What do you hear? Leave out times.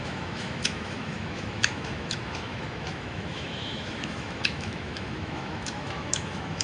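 Close-up eating sounds.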